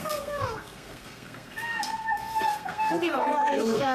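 A young child's voice: a short call, then a long held high note for about a second, then quick chattering syllables near the end.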